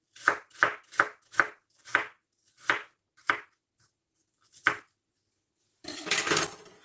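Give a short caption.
Kitchen knife chopping peeled apples on a wooden cutting board.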